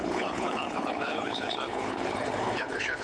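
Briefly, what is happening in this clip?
Mil Mi-24 Hind attack helicopter flying a display pass, its main rotor beating and its twin Isotov TV3-117 turboshaft engines running.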